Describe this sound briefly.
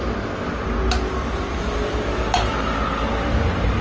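Metal cutlery clinking against a dish.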